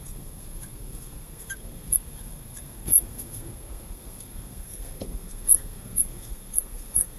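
Fluorescent marker writing on a glass lightboard: quiet strokes broken by short, sharp squeaks of the marker tip, the loudest about two and a half seconds in and a quick run of them near the end.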